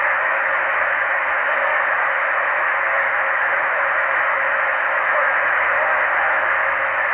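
Steady static hiss from a CB radio's speaker, an even rush with no voice on the channel.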